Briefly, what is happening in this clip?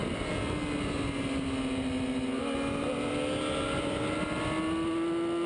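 Onboard sport-bike engine at racing speed, its pitch rising and falling between accelerating and braking, with abrupt steps in pitch at gear changes, over steady wind rush.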